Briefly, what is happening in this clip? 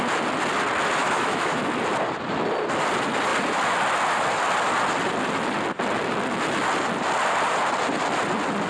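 Wind rushing over the microphone of a motorcycle riding at highway speed, with road and engine noise beneath it.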